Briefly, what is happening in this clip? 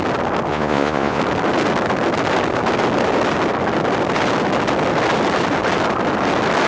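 Strong bora wind, about 30 knots gusting to 35, buffeting the microphone in a loud, steady rush that swells and eases with the gusts.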